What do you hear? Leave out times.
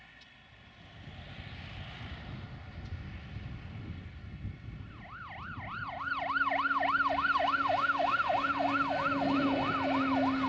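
Fire engine siren in a fast rising-and-falling yelp, growing louder.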